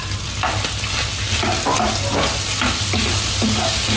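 Chicken pieces sizzling in coconut oil in a non-stick wok, with a spatula scraping and stirring them in repeated strokes. Right at the start there is one sharp, ringing tap of the spatula on a ceramic plate as crushed ginger, garlic and green chilli are knocked into the pan.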